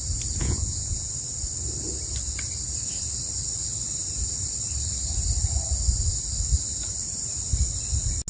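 Insects droning steadily at a high pitch, with a faint low rumble underneath.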